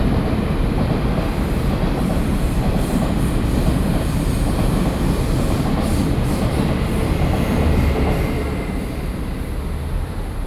Zhonghe St., Shulin Dist., New Taipei City - Beside streams
Beside streams, Traffic Sound, Traveling by train
Sony PCM D50+ Soundman OKM II